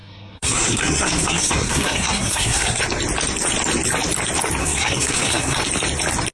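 Two cats lapping water from a drinking glass: a dense run of quick, wet tongue laps that starts about half a second in and cuts off abruptly near the end.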